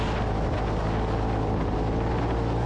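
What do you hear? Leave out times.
UTV engine running steadily while driving over desert dirt, with wind buffeting the microphone.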